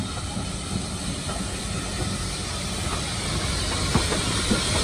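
Steam locomotive No. 110 moving slowly toward the listener, a steady hiss of steam growing louder as it draws near, with a few light knocks near the end.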